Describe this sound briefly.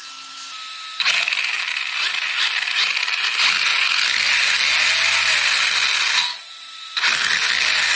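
Brushless ESC giving its short startup beeps as a 3S battery is connected to a 1/16 RC monster truck. A quieter motor whine follows.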